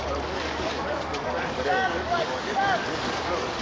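Shouts from footballers on the pitch during play: two short calls about two seconds in and just before three seconds, over steady outdoor background noise.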